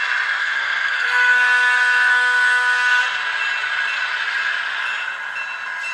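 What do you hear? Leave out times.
Sound decoder of an HO-scale EMD E8 model diesel locomotive playing through the model's small speaker.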